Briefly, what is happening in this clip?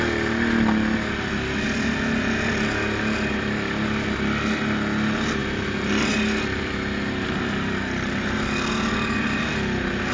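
Can-Am Outlander ATV's V-twin engine running as it is ridden over rough ground, its pitch rising and falling with the throttle.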